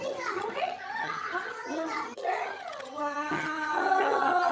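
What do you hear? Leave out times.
Young children's voices chattering and calling out over one another.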